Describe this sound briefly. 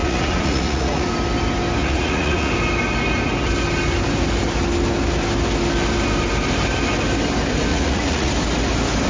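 Chocolate and sugar coating and polishing machinery running: a steady, even mechanical noise with a constant hum.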